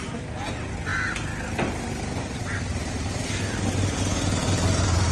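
A low, steady engine hum that grows louder over the last few seconds, with a few faint voices and clicks.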